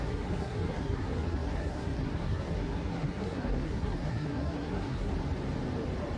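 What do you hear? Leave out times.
Interior ride noise of a New Flyer XE40 battery-electric bus under way: a steady low rumble of road and running gear with no engine note, and a faint whine that rises and falls a couple of times.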